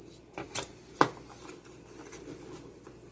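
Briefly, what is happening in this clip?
Small plastic clicks and scrapes as a screwdriver tip pries at the retaining clip of a plastic microwave door-switch holder to free a micro switch. There are a few sharp clicks.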